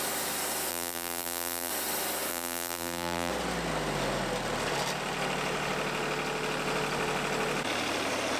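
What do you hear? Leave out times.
Wood-Mizer band sawmill's engine running fast with a bright hiss.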